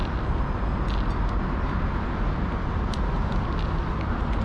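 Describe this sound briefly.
A cat eating wet food from a metal dish.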